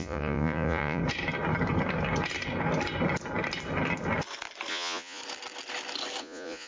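Glass marbles rolling down a HABA wooden wave-groove slope: a low rumble of rolling on wood under dense clicking as the marbles knock into one another and pile up in the hollows. About four and a half seconds in, the low rumble drops away abruptly, leaving only the bright clicking.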